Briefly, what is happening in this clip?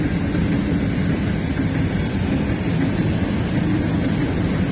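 Steady rolling noise of the steel wheels of a long freight train of silo wagons running past on the rails.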